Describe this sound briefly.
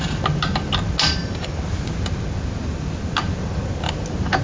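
Irregular small clicks and taps of metal parts and a hand tool being handled at the oil pump gear and shaft of a Harley Evolution engine case.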